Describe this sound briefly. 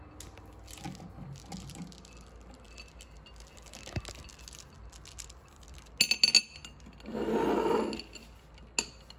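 Hand-cranked metal meat grinder working on hard gumballs: irregular clinks and clicks as the candy balls knock about in the metal hopper and crack in the auger.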